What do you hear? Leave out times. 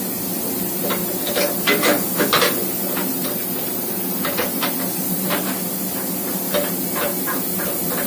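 Steady machine-shop hum and hiss.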